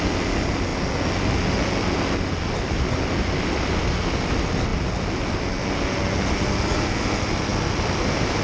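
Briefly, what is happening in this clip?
Paramotor engine and propeller running steadily in flight.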